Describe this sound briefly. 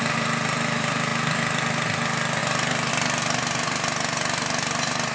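Small air-cooled engine running steadily while it drives a fish-feed pellet extruder pressing out feed pellets.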